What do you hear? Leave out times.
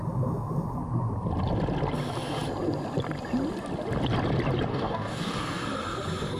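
Muffled underwater rumble and bubbling from scuba divers breathing through their regulators, heard through an underwater camera housing.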